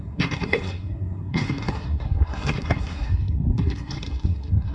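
Hand tools digging into railroad track ballast beside a tie, loosening it for pulling: a scrape and rattle of crushed stone about once a second, with stones clinking.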